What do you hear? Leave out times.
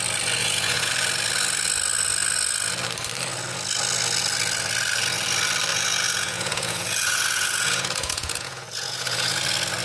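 Scroll saw running with a number 5 blade cutting through 3/8-inch walnut: a steady low motor hum under a rasping cutting sound that rises and falls as the wood is fed into the blade.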